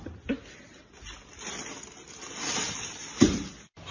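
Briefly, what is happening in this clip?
A bull terrier tugging a freezer drawer open by its handle with its teeth: dog sounds and the drawer rattling and sliding out.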